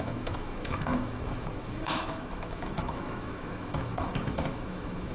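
Computer keyboard typing: irregular, scattered keystrokes, with one louder key strike about two seconds in.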